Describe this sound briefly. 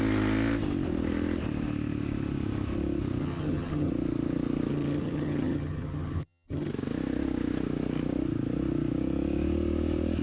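Honda CRF 250F single-cylinder four-stroke dirt bike engine running under way, its pitch stepping up and down as the throttle and gears change.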